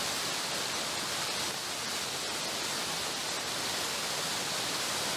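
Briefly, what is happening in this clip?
Water from a mill race pouring out of an open wooden sluice gate and cascading down a steep bank: a loud, steady rush of falling water.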